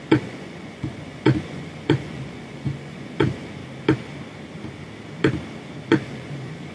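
Computer mouse button clicking, faint and sharp, mostly in pairs about half a second apart, four pairs in all, as gear shapes are cloned and dragged in an SVG editor.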